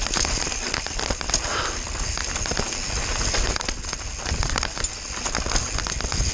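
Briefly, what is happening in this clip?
Giant Stance 1 full-suspension mountain bike rattling over a rough, rocky dirt trail: a dense run of irregular clicks and knocks from the bike and tyres, over a steady low rumble of wind on the microphone.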